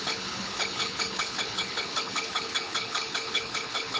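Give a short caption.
Diesel engines of an excavator and a dump truck running steadily close by, with a dense regular pulsing throughout.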